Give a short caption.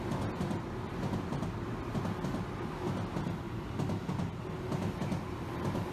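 Tobu 10050 series ten-car electric commuter train passing through a station without stopping.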